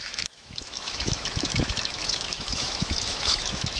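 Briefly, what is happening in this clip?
Creek water running steadily, with irregular low thumps.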